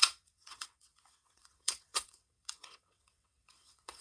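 Sharp plastic clicks and rustles, about six in all, the loudest at the very start, as a 9-volt battery is fitted into a smoke detector's battery compartment and the unit is handled. The detector gives no beep.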